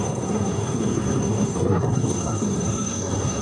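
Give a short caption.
Aérospatiale SA 315B Lama helicopter running steadily, its Turbomeca Artouste turboshaft engine and rotor giving a steady high whine over a dense rotor noise.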